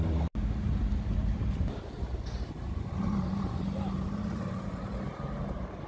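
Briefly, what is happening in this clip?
A car engine accelerating hard past the camera in city traffic.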